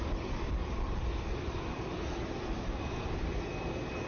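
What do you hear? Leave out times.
Parked airliner running on the ground.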